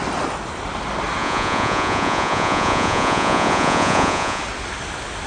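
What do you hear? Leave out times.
Sea water washing and sloshing in a rockpool.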